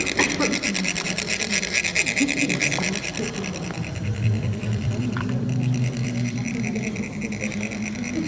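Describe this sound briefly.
Chak-purs rasping: a metal rod rubbed along the ridged shafts of the metal sand funnels, making them vibrate so that coloured sand trickles out onto a sand mandala. A few short separate strokes come first.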